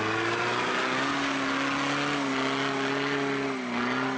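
Tractor engine revved high and held under power, its pitch steady for several seconds and easing down slightly near the end.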